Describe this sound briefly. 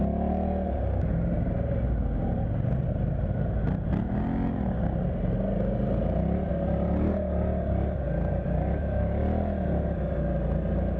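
ATV engine heard from on board the quad, running under load with its revs rising and falling again and again as the throttle is worked.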